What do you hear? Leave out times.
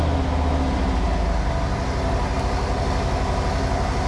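Harley-Davidson Street Glide Special's V-twin engine idling steadily.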